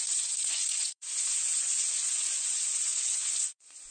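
Sliced onions sizzling in hot oil in a kadai, with crackling in the first second. The sizzle cuts out briefly twice, about a second in and near the end, and is quieter after the second break.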